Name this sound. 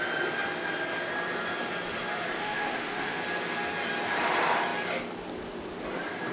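cat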